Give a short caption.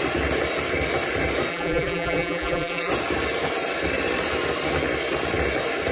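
Mueller electric hand mixer running steadily with a thin high whine, its beaters churning through thick chocolate brownie batter in a glass bowl.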